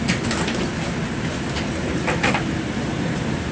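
AirTrain JFK car running along its track, heard from inside the car: a steady low rumble with a couple of short rattles.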